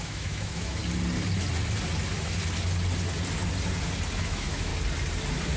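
Steady hiss of falling rain, with a low rumble that grows louder about one and a half seconds in.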